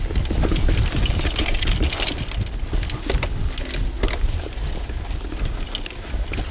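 Mountain bike riding over a dirt forest trail: a steady low rumble of the tyres on the ground, with frequent sharp clicks and rattles from the bike as it goes over bumps.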